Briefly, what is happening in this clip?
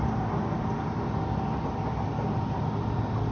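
Kawasaki C151 metro train running at speed, heard from inside the passenger car: steady rumble of wheels on rail with the whine of the traction motors.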